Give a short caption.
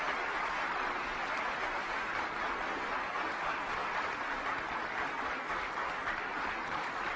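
Large audience applauding a speech.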